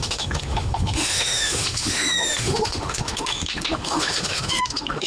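Rough, rapid scraping strokes of a cut bamboo tube being worked by hand, with fresh sawdust coming off its end. A few high-pitched chirps come in around one and a half to two and a half seconds in.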